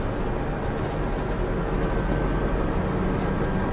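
Steady drone of a truck's engine and tyre noise, picked up inside the cab by a dashcam microphone.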